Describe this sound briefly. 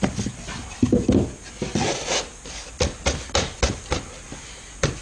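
Wooden paddle boards being knocked by hand into a tight fit between the two plywood discs of a wooden water wheel: a long, uneven run of sharp wooden knocks and taps, with a few heavy breaths between them.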